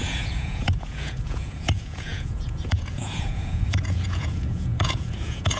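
A digging tool chopping into the soil about once a second, with dirt scraping between the strokes, as a metal detector target is dug out.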